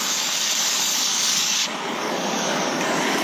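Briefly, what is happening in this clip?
Cutting torch running with a steady roaring hiss while it burns through steel hitch bolts.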